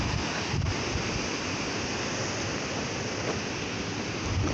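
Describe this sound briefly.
Waterfall's steady rushing of falling water, with a few soft low bumps along the way.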